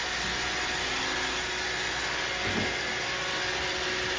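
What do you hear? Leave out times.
iRobot Roomba 614 robot vacuum running: a steady whir from its vacuum motor and brushes as it drives across a granite countertop.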